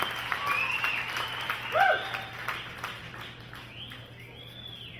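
Crowd clapping and cheering, with a few rising-and-falling whistles, dying away as the applause fades.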